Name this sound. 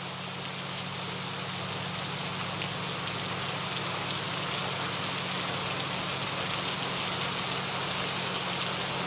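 rain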